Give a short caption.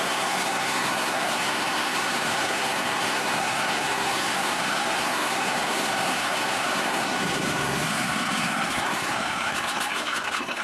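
Yamakoyo SH7000DXE generator's 13 hp single-cylinder engine running steadily on natural gas.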